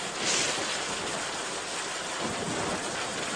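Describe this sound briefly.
Steady rain falling as a car drives through it.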